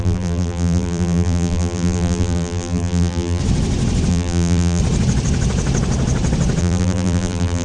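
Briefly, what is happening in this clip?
Wind rush and rotor noise heard on board a gyroplane as it descends and lands, loud and steady.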